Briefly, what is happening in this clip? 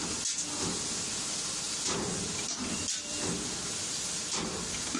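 DMCJX-502K CNC busbar cutting and punching machine at work on a copper busbar: a steady machine noise broken by short, irregular knocks and brief hisses, about eight in all.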